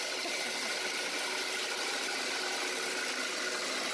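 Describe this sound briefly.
Cordless drill running steadily as a long thin bit bores through a wooden wall stud. It starts a moment in and runs without a break.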